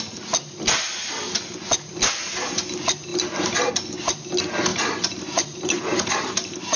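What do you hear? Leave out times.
15 HP St. Mary's sideshaft hit-and-miss gas engine, with a drop-cam igniter and mechanical valves, running steadily, its low hum overlaid by rapid, repeated mechanical clicks and knocks.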